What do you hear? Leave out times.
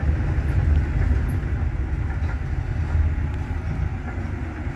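Mercedes-Benz O500U city bus running under way, heard from inside the cabin.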